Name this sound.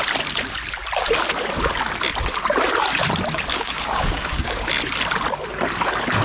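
kayak paddle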